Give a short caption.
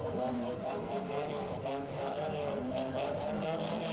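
A car engine with a loud exhaust running and being revved up and down again and again, over crowd voices.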